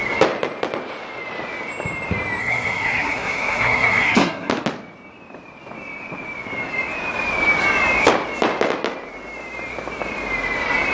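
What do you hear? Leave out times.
Aerial fireworks bursting.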